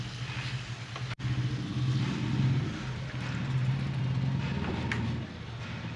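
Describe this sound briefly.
A steel spoon stirring a thick curry masala in a metal pan, scraping over the pan's bottom.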